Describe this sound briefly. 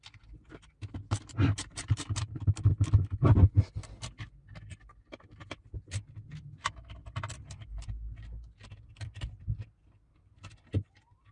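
Small clicks, taps and metallic rattles of casing parts, screws and tools being handled while a soldering station is reassembled.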